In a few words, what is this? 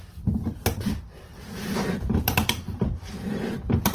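pipe threader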